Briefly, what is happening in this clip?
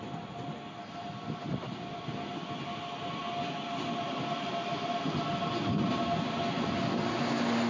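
CPTM Series 8500 electric multiple unit pulling in alongside the platform, its running noise growing steadily louder as it draws close.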